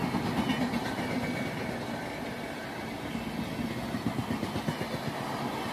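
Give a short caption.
Express train of LHB coaches behind an electric locomotive passing at speed close by, a steady loud rush of wheels on rails and rolling coaches.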